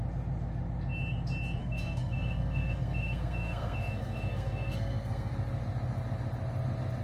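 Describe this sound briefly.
Adelaide 3000 class diesel-electric railcar running steadily from on board as it stops at a station.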